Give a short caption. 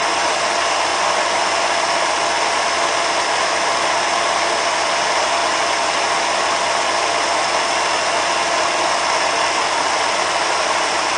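Film projector running: a steady mechanical whir and rattle with a constant tone, unchanging throughout.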